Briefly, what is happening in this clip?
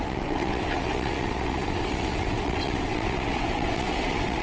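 Heavy diesel earthmoving machinery running steadily, with the clatter of a crawler's steel tracks.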